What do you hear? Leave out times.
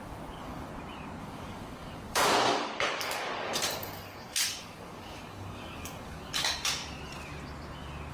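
Glock 17 9mm pistol fired slowly.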